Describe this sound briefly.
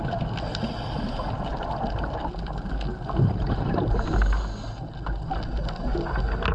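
Scuba diver breathing through a regulator, heard underwater.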